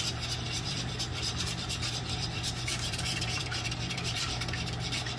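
A fork beating eggs and buttermilk in a shallow baking pan, its tines scraping and rubbing the pan bottom in quick, steady strokes.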